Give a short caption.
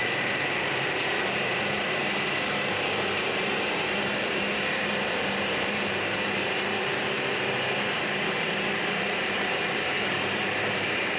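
FMB Omega semi-automatic hydraulic band saw running on a solid-bar sample cut.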